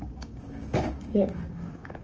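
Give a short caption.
Printed cardboard sleeve of a Pokémon Build & Battle Stadium box being slid off its black inner box.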